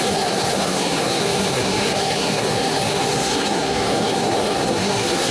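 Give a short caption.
Belt grinder running steadily.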